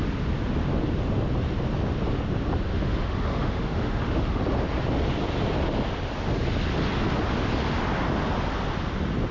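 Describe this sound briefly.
Atlantic Ocean surf.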